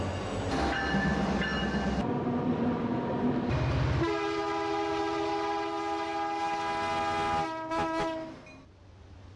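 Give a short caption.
Train sounds cut together in sections: loud rumbling rail noise.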